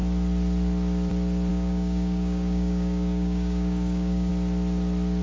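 Steady electrical mains hum with a buzzy edge in the recording's audio, holding the same level throughout.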